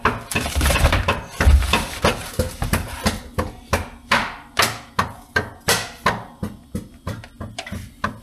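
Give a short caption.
Piston being tapped down through a ring compressor into a cylinder of a Case IH Magnum 7250's Cummins six-cylinder diesel.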